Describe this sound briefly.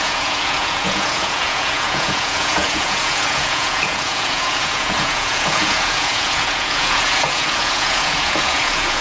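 Thick braising sauce sizzling and bubbling in a wok with chicken wings, a steady hiss broken now and then by knocks of a wooden spatula against the pan as the food is tossed.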